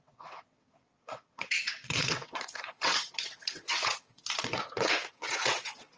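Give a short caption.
Upper Deck SP Game Used hockey card box and foil pack being handled and torn open: irregular crinkling and ripping of the foil wrapper and cardboard.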